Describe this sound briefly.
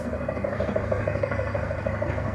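Ford Transit's diesel engine idling steadily shortly after a cold start, with a few brief hisses. It is heard played back through a TV's speakers.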